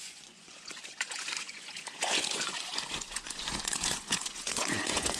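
Water streaming, dripping and splashing out of the mesh of a fishing keepnet as it is lifted out of the lake, beginning about one and a half seconds in.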